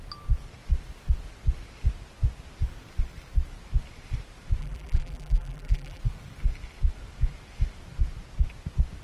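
Walking footsteps carried through a handheld camera as a steady beat of low thuds, about two and a half a second.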